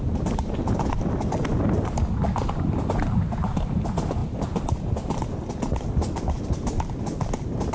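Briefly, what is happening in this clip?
A horse's hooves clip-clopping steadily on a dirt-and-gravel track as it is ridden, with a low rumble underneath.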